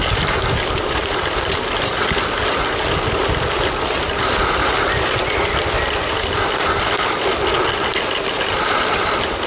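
Bicycle rolling along an asphalt lane: steady tyre and wind noise with scattered light clicks and rattles from the bike, and a sharper knock just after the start.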